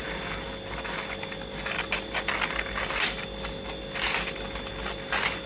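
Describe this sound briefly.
Paper petals being handled and shaped: irregular soft rustles, taps and clicks.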